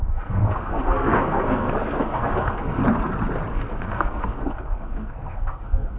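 Water sloshing and splashing around a small fishing boat, a steady noisy wash with a low rumble underneath.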